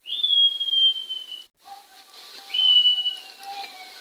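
Two long, faint whistled notes, the first a quarter second in and the second near three seconds in, each rising quickly then gliding slowly down in pitch, over a faint steady hum.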